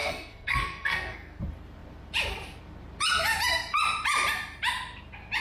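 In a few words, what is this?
dog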